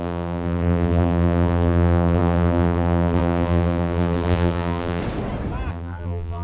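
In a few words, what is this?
ocean surf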